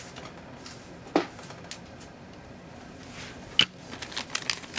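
Two sharp knocks about a second and a half apart, then the crinkling of a clear plastic bag as a bagged fire alarm device is picked up near the end.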